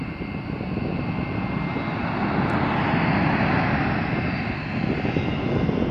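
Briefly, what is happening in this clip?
B-1B Lancer's four turbofan jet engines running as the bomber rolls down the runway.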